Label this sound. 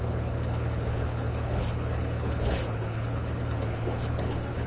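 excavator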